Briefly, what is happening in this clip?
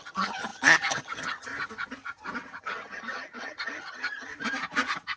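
Ducks feeding on dried corn kernels.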